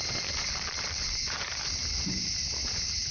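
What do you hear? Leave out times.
A loud, steady chorus of higurashi (evening cicadas) singing.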